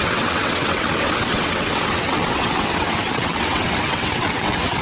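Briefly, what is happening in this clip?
Steady rain falling on a tent, heard from inside the tent.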